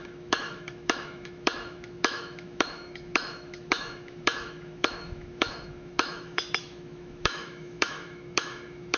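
Hand hammer striking hot mild steel flat stock on an anvil, an even rhythm of a little under two blows a second, each with a short metallic ring, as the bar is forged and drawn out.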